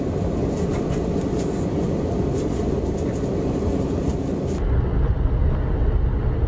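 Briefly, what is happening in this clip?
Car driving on snow-packed streets, heard from inside the cabin: a steady rumble of engine and tyres.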